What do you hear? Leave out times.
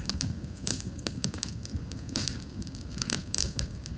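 Small wood campfire crackling.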